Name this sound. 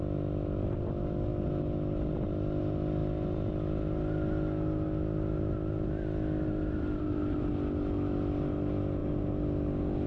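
motorcycle engine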